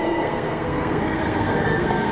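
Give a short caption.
Electrostar electric multiple unit slowing as it runs through, its traction motors whining in several tones that fall steadily in pitch over a rumble of wheels on rail.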